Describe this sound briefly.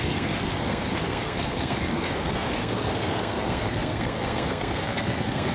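Steady rush of wind buffeting the microphone of a camera mounted on the bonnet of a race car at track speed, with the car's running underneath.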